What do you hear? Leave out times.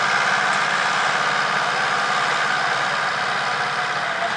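Fiat 640 tractor's diesel engine running steadily under load as it pulls a trolley heaped with sugarcane through soft field ground.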